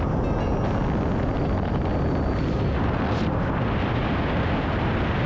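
Steady wind rush on the microphone over a motorcycle's engine and tyre noise while riding at highway speed, with a brief swell of hiss about three and a half seconds in.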